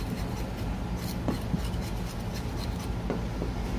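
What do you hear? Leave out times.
Knife working on small gizzard shad on a cutting board: scattered light taps and scrapes.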